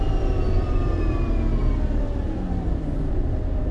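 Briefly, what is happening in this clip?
Lower-deck interior sound of an MCW Metrobus double-decker on the move.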